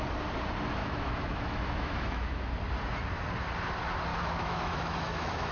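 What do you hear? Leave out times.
Boeing 767-300 freighter's twin turbofan engines running loud with a deep rumble.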